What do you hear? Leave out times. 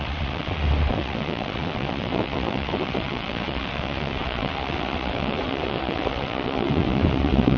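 Steady roar of Niagara's American Falls and the churning water below, with wind gusting on the microphone.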